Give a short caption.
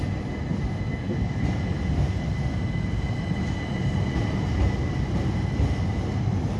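Southern Class 377 Electrostar electric multiple unit running into the platform, a steady low rumble of wheels and running gear.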